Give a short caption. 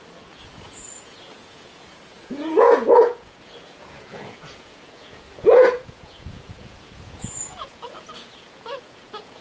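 Old English Sheepdogs barking and yipping in short, scattered bursts.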